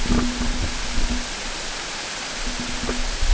Sound effects > Natural elements and explosions
I recorded this sound with a Roland mic. There was hail outside, and I safely recorded it under an overhang, before it stopped, which you can hear in the audio.
California, Hail, Night, Rain, Santa-Cruz, Storm, Weather